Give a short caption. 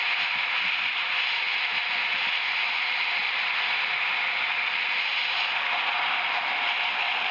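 Steady rush of wind buffeting the camera microphone during a skydiver's freefall, a loud, even roar of air that swells and eases slightly.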